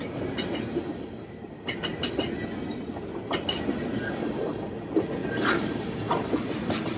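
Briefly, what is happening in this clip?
Freight cars of a long freight train rolling past.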